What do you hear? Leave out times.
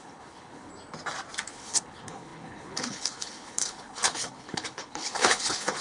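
Clear plastic bags of kit parts crinkling and rustling as they are handled and laid out on a table, with a cardboard box being moved.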